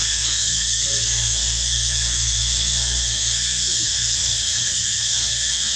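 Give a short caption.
Steady high hiss.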